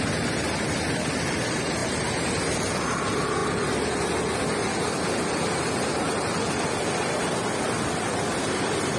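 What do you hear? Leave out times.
A river in flood after heavy rain, its muddy water churning in rapids past a low bridge: a steady, loud rush of turbulent water.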